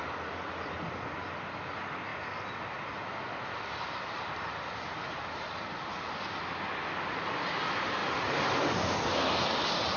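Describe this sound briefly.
Three-cylinder Peppercorn A1 Pacific steam locomotive Tornado running at speed with its train of coaches, heard across open fields as a steady rushing noise mixed with wind on the microphone.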